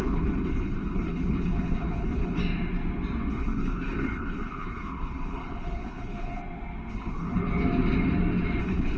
Praha, Park Karlov
contact mic recording of scaffold connected to bridge